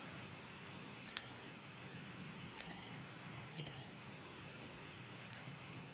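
Computer mouse clicking: three quick double clicks spread over a few seconds, over faint room hiss.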